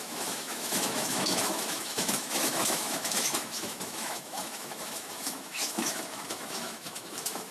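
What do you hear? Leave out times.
34-day-old Akita puppies tussling, with soft grunts and little squeaks and the scuffling and scratching of paws on bedding.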